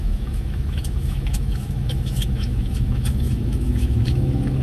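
A car's engine idling steadily, a low even rumble heard from inside the cabin.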